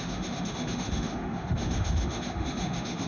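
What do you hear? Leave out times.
Deli felt-tip marker scratching back and forth across paper, colouring in an area with quick strokes, with occasional soft low thumps.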